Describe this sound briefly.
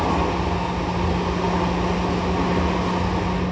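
Running sound inside a Seibu 2000 series electric train car, over the line breaker: a steady motor hum over rail and wheel noise.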